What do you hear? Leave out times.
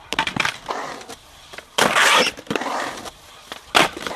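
Skateboard riding on concrete: urethane wheels rolling with a steady rumble, broken by a long run of sharp clacks as the board is popped, slapped down on landings and knocked against the bowl's coping.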